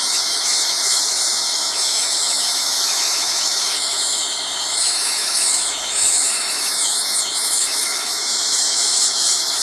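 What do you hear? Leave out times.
Gas torch flame running with a steady hissing rush as it melts sterling silver in a crucible, swelling a little now and then.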